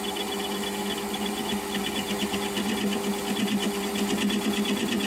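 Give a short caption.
Small metal lathe running with a steady motor hum while a hand-fed tool takes a light cut on the outside diameter of a cylinder casting.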